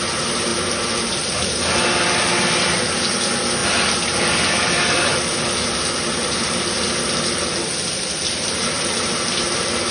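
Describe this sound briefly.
DIY CNC milling machine cutting a part on its fourth-axis rotary table under flood coolant spray, the spindle and cutter giving steady tones over the rush of coolant.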